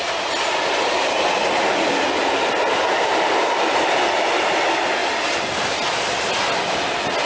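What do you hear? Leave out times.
Covered hopper freight wagons rolling past close by: a steady loud rumble of steel wheels on the rails.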